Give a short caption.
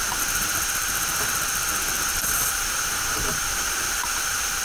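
Steady hiss with a faint high whine, the camera's own recording noise.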